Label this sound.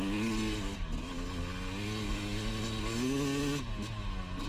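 dirt bike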